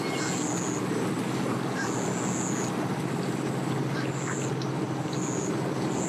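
A steady low engine hum runs under short, high-pitched buzzing chirps that come every second or so.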